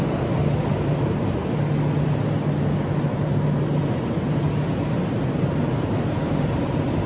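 Steady drone of industrial machinery in a factory hall: a low hum over an even rush of noise, unchanging throughout.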